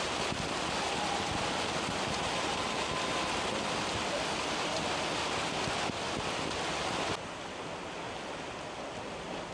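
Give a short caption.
Heavy rain pouring down, a dense steady hiss of water.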